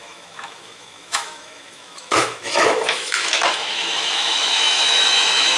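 A few light clicks and a quick run of knocks, then a heat gun switching on about three and a half seconds in and running steadily, a fan hiss with a high whine, aimed at heatshrink tubing on a headphone cable.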